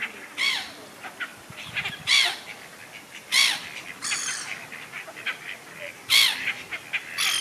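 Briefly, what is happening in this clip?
Birds calling: about a dozen short, separate calls at irregular intervals over a quiet background.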